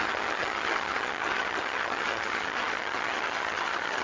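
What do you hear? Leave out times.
Congregation applauding steadily, the acclamation that follows the bishop's choosing of the candidates for priesthood.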